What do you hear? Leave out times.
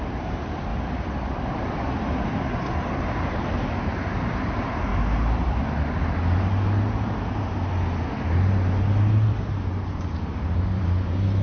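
Street traffic passing on a busy road.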